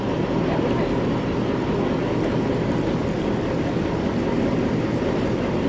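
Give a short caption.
Engine of a wooden river slow boat under way, running at a steady speed with a constant low hum, over the rush of water along the hull.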